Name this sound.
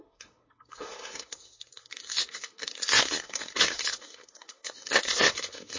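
card pack wrapper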